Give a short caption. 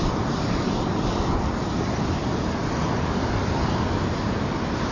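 Waves breaking and washing up a sandy beach close by, a steady rushing noise, with wind on the microphone.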